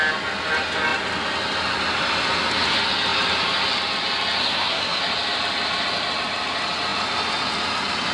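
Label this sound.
model train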